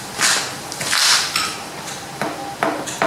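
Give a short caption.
Kubota B7001 front wheel being rocked back and forth by hand while jacked up, giving about ten uneven knocks and clunks.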